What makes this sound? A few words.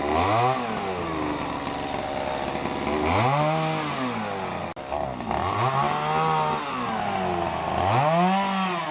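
chainsaw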